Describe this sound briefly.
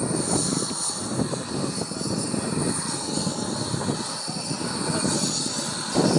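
Narrow-gauge steam tank locomotive moving off slowly, its exhaust chuffing and its open cylinder drain cocks hissing steam.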